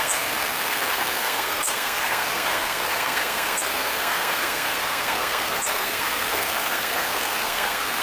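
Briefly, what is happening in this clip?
Steady rain falling, an even hiss.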